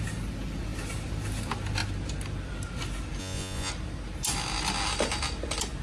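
Small screwdriver clicking against the plastic and metal parts of a Canon G-series ink-tank printer's print-head carriage, with one sharp click and a short ring about four seconds in, over a steady low hum.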